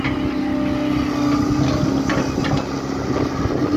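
Diesel engine of a small tracked Hitachi excavator running steadily while it digs, with a few short knocks about two seconds in.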